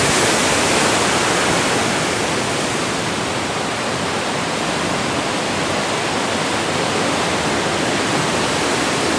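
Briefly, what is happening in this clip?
Surf breaking on a rocky shore.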